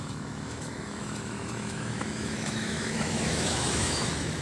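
A motor vehicle engine running steadily with road and wind noise, growing louder as an oncoming SUV draws near.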